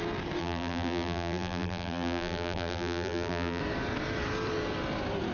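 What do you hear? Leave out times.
Drift car engines revving up and down again and again, with tyres squealing as the cars slide, over a steady rushing noise.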